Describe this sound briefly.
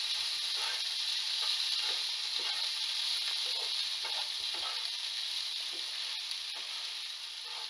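Diced tomato, onion and dry coconut sizzling in oil in a frying pan, stirred with a wooden spatula that scrapes the pan now and then.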